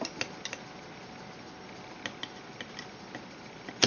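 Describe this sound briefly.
Small metal scissors snipping excess cotton wick over a rebuildable dripping atomizer's deck: scattered light clicks and ticks of the blades.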